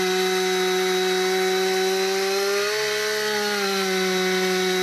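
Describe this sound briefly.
Stihl two-stroke chainsaw running at high revs, cutting into the base of a teak trunk. The engine note holds steady with a few brief drops in pitch that climb straight back.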